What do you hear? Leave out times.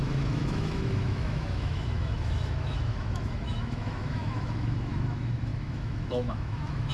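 Steady road traffic rumbling past a roadside stall.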